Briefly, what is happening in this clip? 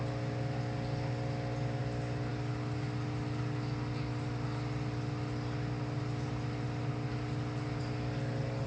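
A steady low hum with several constant tones above it, without break: aquarium equipment running.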